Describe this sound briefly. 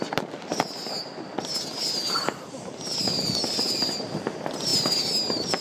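Fireworks rockets and firecrackers going off: a continuous rumble of bangs and crackling with sharp nearer cracks.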